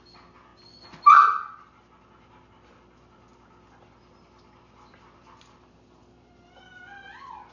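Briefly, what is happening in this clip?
A puppy giving a couple of short barks.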